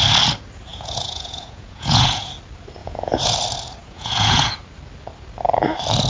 Sound effects > Human sounds and actions
#0:02 snore